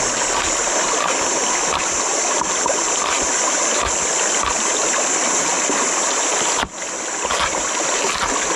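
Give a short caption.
River water running steadily, with scattered short clicks and taps throughout.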